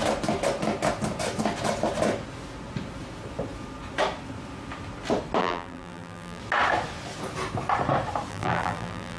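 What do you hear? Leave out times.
Vegetable pushed back and forth over a mandoline slicer's blade.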